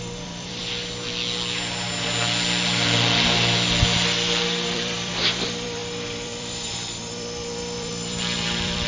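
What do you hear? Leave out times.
Electric T-Rex 450 clone RC helicopter flying.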